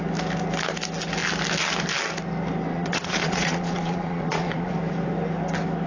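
Thick Panini Prizm hockey cards being flipped through by hand, sliding and snapping against each other in two short flurries with a few single clicks after, over a steady low hum.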